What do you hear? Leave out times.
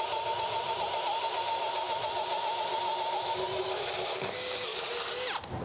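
Makita HP001G 40V brushless hammer drill in drill mode at speed 1, boring with a 2 1/8-inch bit. The motor spins up.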